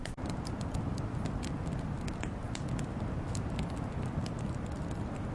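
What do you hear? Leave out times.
Campfire burning with a steady hiss and scattered sharp crackles and pops.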